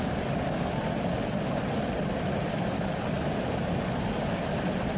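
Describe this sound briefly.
Diesel railcar heard from a distance, its engine a steady drone with no change in level.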